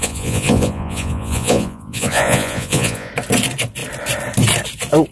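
Irregular sharp knocks and scrapes of hand work on the stripped interior floor of a Lada 2101, about one or two a second.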